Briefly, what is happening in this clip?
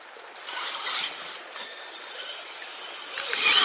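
Traxxas Summit radio-controlled truck with a Mamba Monster 2 brushless motor, its motor and geared drivetrain whining in uneven bursts as the throttle is worked over gravel and river rocks. Sharp knocks and scrapes of stones under the tyres come in between.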